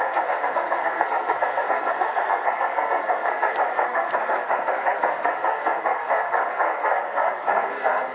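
G-scale model train running on the layout, giving a fast rhythmic chuffing of about five beats a second over a steady hiss; the beat blurs and dips briefly near the end.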